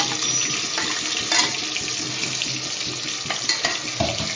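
Freshly added wet onion, cashew and green-chilli paste sizzling in hot oil: a steady hiss with scattered crackles and pops.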